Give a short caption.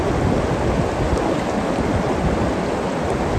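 Shallow mountain stream rushing and splashing over rocks and around a boulder, a steady rushing sound.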